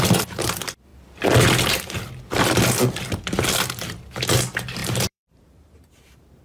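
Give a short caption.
Hands squishing and pressing slime, making wet crackling and popping as trapped air bubbles burst.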